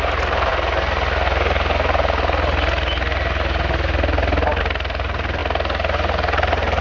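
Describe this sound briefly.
Bell-Boeing CV-22B Osprey tiltrotor taxiing with its nacelles upright in helicopter mode: both proprotors and Rolls-Royce AE 1107C turboshaft engines run steadily, a low pulsing rotor beat under a broad engine rush.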